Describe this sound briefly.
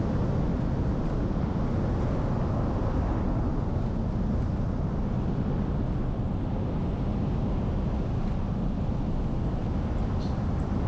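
City bus driving steadily along a road: a constant low rumble of engine and road noise.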